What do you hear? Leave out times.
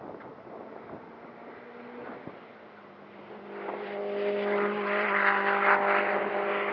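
A time-attack race car's engine heard going by.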